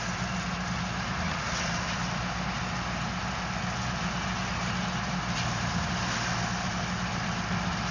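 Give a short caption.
John Deere 4400 combine running while harvesting soybeans, first heard up close on board as a loud, dense machinery noise.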